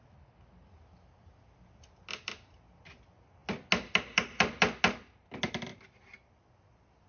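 A plastic-faced mallet tapping a glued wooden dowel into a drilled hole in a pine board. There are two light knocks, then a quick run of about seven sharp strikes, then a few more.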